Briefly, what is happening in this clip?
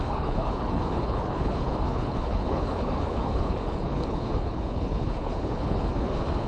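Wind rushing over a helmet-mounted camera's microphone, with tyre noise on asphalt, as a supermoto coasts downhill with its engine off; no engine is heard. The noise is steady and loud.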